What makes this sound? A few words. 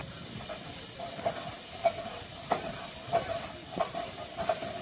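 steam locomotive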